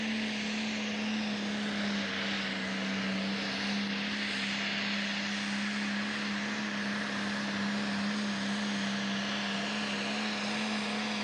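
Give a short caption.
International Harvester Pro Stock pulling tractor's turbocharged diesel engine held at full throttle under load while dragging the weight-transfer sled: a loud, steady drone.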